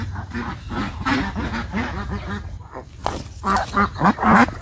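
A flock of ducks quacking in quick, overlapping calls, louder in the second half, with a sharp knock about three seconds in.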